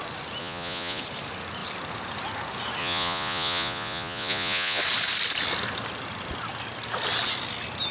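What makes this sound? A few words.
fish splash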